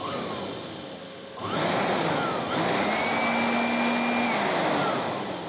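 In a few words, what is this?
air blower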